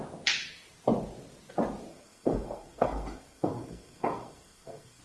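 Footsteps on a hard floor, a step about every two-thirds of a second, slowly growing fainter as they walk away, with a brief hiss about half a second in.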